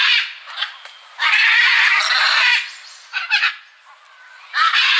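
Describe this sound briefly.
Macaws squawking.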